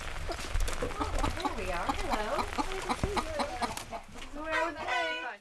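Domestic chickens clucking in a coop, several hens and roosters calling one after another over a low rumble.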